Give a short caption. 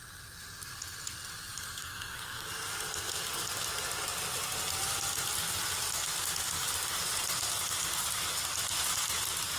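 Model train running on track as it pulls out of a station: a hissing rattle of small wheels with many fine clicks over rail joints and points, and a faint rising motor whine.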